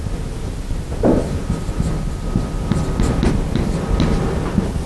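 Marker writing on a whiteboard: a string of short strokes and squeaks as a formula is written, starting about a second in.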